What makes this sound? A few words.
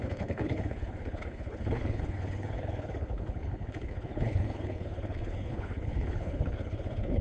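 motorcycle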